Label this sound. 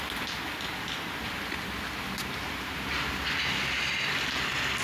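ambient noise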